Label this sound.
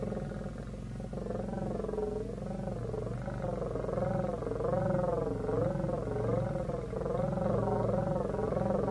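slide flute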